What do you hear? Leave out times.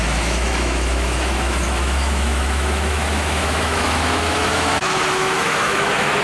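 Hino 500 truck's diesel engine running as the truck pulls slowly past close by, a deep steady rumble amid roadside traffic.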